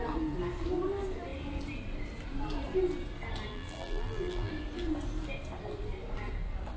yokohama, landmark tower, sound installation
A kind of sound installation, appearing temporary and maybe clock based in the open space between two huge shopping malls.
Here recorded at noon of a windy and hot summer day. Parallel with the installation sound the automatic voice welcome and elevator warning.
international city scapes - topographic field recordings and social ambiences